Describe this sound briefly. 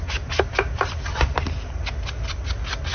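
A round ink blending tool dabbing and brushing Distress Oxide ink onto the edges of a cardstock panel: a quick, irregular run of soft taps on the paper.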